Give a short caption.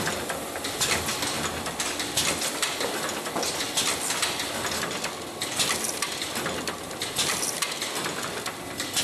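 Food production-line machinery running: a steady mechanical din with frequent, irregular sharp clicks and clattering knocks from the conveyors and their fittings.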